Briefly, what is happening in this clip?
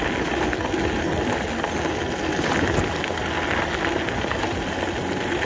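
An e-bike being ridden over a rough track: steady tyre noise with small rattles and ticks, over a low wind rumble on the microphone.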